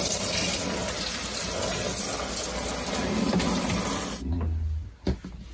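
Handheld shower head spraying water into the tub of a small portable washing machine packed with clothes, filling it. The spray stops about four seconds in, followed by a brief low hum and a single click.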